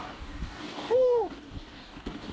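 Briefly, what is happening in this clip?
Mountain bike rolling down a rough dirt singletrack: tyre noise with frequent knocks and rattles from the bike over bumps and rocks, over a steady hum.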